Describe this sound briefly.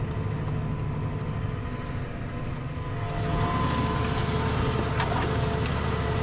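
Tractor diesel engine running steadily under load while pulling a mounted reversible plough through the soil.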